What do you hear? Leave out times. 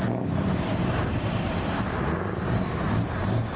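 Heavy trucks' diesel engines pulling away one after another, the first a Scania V8 tractor unit, with engine pitch rising in steps as they accelerate through the gears.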